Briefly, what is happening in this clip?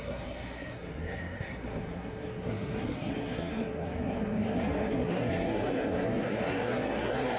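SEPTA subway-surface trolley car running on the rails, heard from inside the car: a rumble of wheels on track that builds, holds.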